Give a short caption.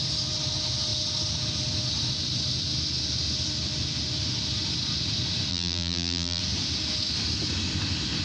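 Union Pacific freight train's covered hopper and tank cars rolling past.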